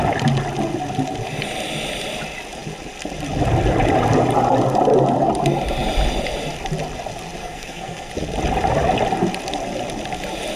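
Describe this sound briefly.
Scuba diver breathing through a regulator underwater: a short hiss on each inhale.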